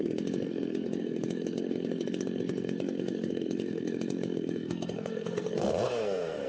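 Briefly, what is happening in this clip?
Husqvarna 61 two-stroke chainsaw idling steadily.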